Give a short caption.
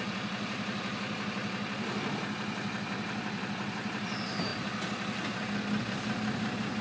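A truck engine idling steadily.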